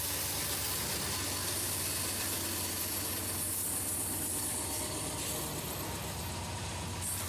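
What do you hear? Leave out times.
Air horn of a GE C44-9W diesel locomotive.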